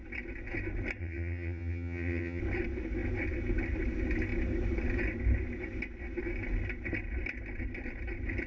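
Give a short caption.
Off-road vehicle's engine running steadily under way along a bumpy dirt track, with rattling throughout.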